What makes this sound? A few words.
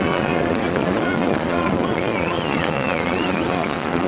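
boat engine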